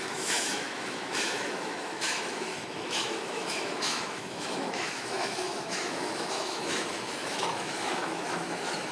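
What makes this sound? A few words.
freight train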